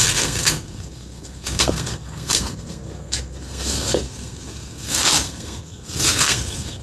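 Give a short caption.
Cassava leaves being stripped from their stems by hand: scattered crisp snaps and rustles.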